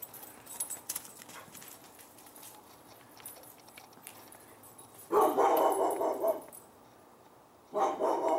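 A dog barking in two short runs of barks, the first about halfway through and the second near the end.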